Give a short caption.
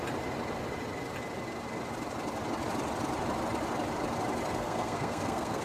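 Class 37 diesel locomotive's English Electric V12 engine running steadily, with a constant high whine over the engine noise.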